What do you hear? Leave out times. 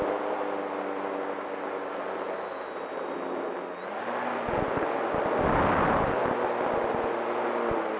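Electric motor and propeller of a radio-controlled foam seaplane heard from its onboard camera.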